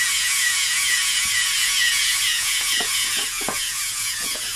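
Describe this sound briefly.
LEGO Technic pneumatic compressor, four EV3 Large Motors driving eight large pneumatic pumps, running with a steady, fast-pulsing high whir.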